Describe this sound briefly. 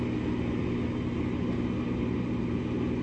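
Steady mechanical hum with a constant low drone that does not change.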